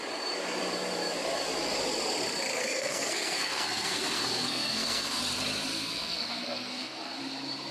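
A passing vehicle's noise swells to a peak about halfway through and then fades away.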